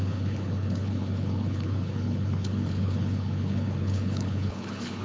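A steady low hum, like a distant motor, that cuts off abruptly about four and a half seconds in, under faint papery crackles and small clicks from garlic and shallot skins being peeled by hand.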